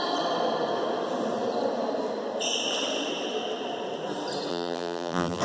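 Echoing noise of a volleyball game in a large sports hall: players moving on the court, with a ball bouncing. It grows louder near the end.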